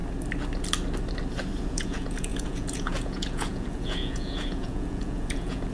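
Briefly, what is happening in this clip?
Close-up mouth sounds of someone eating: chewing with many sharp, wet clicks and lip-smacks, over a steady low hum.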